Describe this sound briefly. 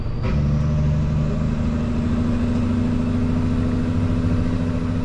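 Peterbilt truck's diesel engine pulling steadily, heard inside the cab while driving a dirt road, a steady drone with road noise.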